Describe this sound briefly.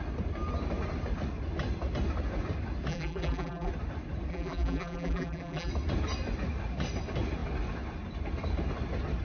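A train of green passenger coaches rolling past, its wheels clicking over rail joints and points in an irregular clickety-clack over a steady rumble.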